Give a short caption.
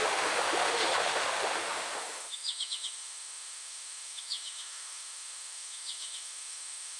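Stream running over rocks, a steady rushing wash.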